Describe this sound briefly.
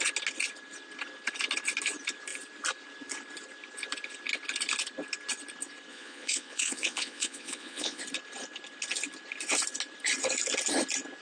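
3D-printed plastic gears and a steel shaft clicking and clattering in irregular bursts as they are slid together and fitted into a 3D-printed gearbox housing.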